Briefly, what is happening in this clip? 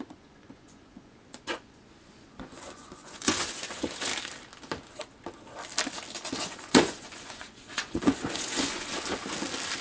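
Plastic shrink wrap being torn and crinkled off a model kit box.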